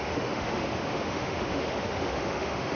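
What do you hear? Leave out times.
River water flowing steadily: an even, unbroken rushing.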